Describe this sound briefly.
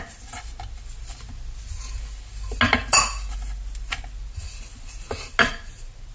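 Wooden rolling pin knocking and clacking against a wooden board while dough is rolled out.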